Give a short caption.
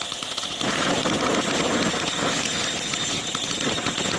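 Oxy-fuel torch flame hissing steadily into a crucible of thin copper transformer windings.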